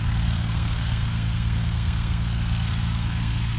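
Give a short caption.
1959 Cessna 172's Continental O-300 six-cylinder engine and propeller running steadily.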